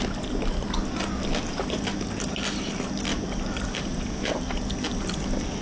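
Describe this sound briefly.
Close-up eating sounds: chewing and crunching of crispy fried food and rice, with many short, sharp mouth clicks and smacks scattered throughout.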